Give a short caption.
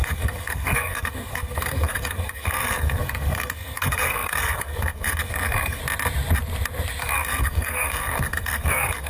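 Cherub sailing dinghy's hull rushing through the water at speed, with spray hissing and irregular slaps of water against the hull, under heavy wind buffeting on the boat-mounted camera microphone.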